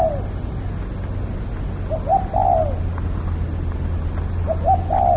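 Spotted dove cooing: three short coo phrases about two and a half seconds apart, each a brief note leading into a longer falling note.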